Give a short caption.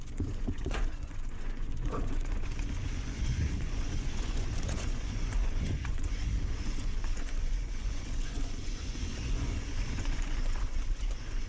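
Mountain bike descending a dirt and gravel trail at speed: tyres rolling and crunching over the surface, with a few knocks from bumps, under steady wind rush on the microphone.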